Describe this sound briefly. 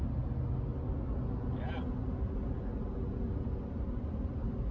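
Steady engine drone and road noise inside the cab of a Ford F-250 pickup with the 7.3 L gas V8, cruising at about 65 mph in tenth gear while towing roughly 11,500 lb.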